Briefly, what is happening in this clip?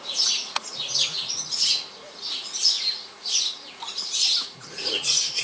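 Small birds chirping.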